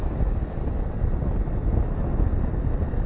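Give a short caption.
Heavy wind buffeting the microphone on a moving motorcycle, a steady rumbling roar that covers the engine and road noise.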